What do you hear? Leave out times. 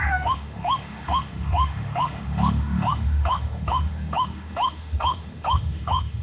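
White-breasted waterhen (ruak-ruak) calling.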